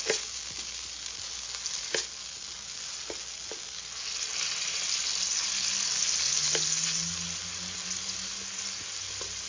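Tomato wedges sizzling in hot oil in a wok, stirred with a wooden spatula that now and then clicks and scrapes against the pan. The sizzle grows louder about halfway through as the tomato softens.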